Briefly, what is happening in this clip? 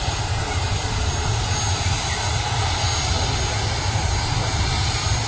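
Boeing 737 jet engines running steadily.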